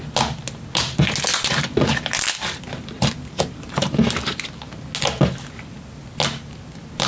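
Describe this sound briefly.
Thick, glossy glue-based slime being squeezed, folded and poked by hand, giving irregular sharp bubble pops and clicks, a handful of them loud, with soft crackling between.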